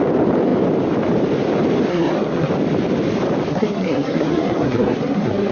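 Steady rush of ocean surf mixed with wind noise.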